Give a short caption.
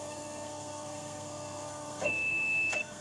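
Hydraulic hose crimping machine running steadily with a hum of several fixed tones as its dies close on a hose fitting.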